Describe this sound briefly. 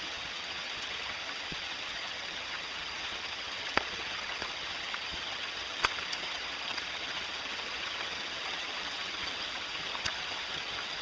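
Steady rain falling on the forest canopy and trail, an even hiss.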